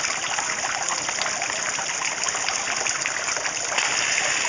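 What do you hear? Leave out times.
Water trickling steadily in a small garden pond, with a couple of brief clicks.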